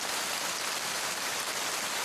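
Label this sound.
rain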